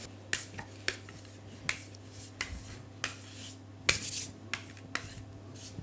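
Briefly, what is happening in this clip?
Fondant smoother rubbed and pressed over a fondant-covered cake.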